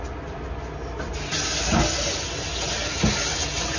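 Water pouring into the blender jar over the roasted chiles: a steady hiss that starts about one and a half seconds in, with a couple of short knocks.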